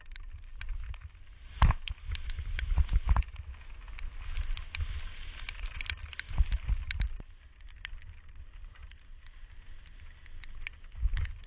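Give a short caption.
A Giant Reign full-suspension mountain bike running fast down a dry dirt trail, heard from the rider's helmet: wind buffeting the microphone in low rumbling gusts, a steady hiss of tyres on loose dirt, and frequent sharp knocks and rattles as the bike hits bumps and landings.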